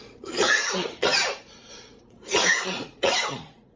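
A man coughing: two double coughs, each pair a quick cough-cough, about two seconds apart.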